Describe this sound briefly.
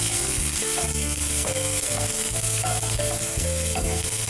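Chopped onions and mustard seeds sizzling in hot oil in a nonstick kadai, stirred with a wooden spatula.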